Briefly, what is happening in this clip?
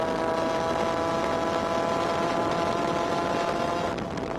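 Onboard sound of a superkart's 250cc two-stroke engine accelerating hard up through the gears.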